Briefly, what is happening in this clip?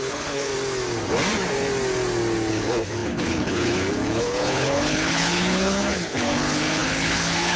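A sports car's engine driven hard, revving up through the gears with the pitch dropping at each shift.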